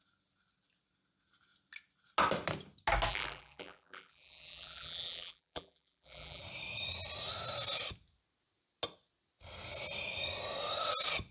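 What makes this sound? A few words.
whetstone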